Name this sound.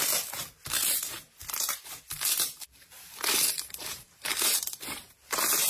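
slime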